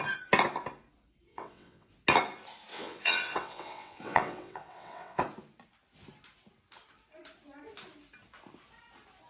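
A metal spoon or fork clinks and scrapes against glass dishes as crumbly fried food is broken up and moved into a glass bowl. There are several sharp clinks in the first half, then quieter scraping and handling.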